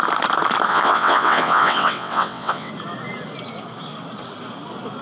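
Audience applause that dies away about one and a half seconds in, followed by quiet open-air background with faint bird chirps.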